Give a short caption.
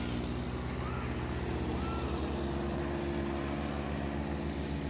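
Diesel farm-tractor engines running steadily under load with an even low throb, as they strain to pull harrows out of deep sand.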